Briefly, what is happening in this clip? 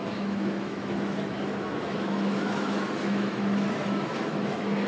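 An elevator car running, with a steady low hum over a background murmur.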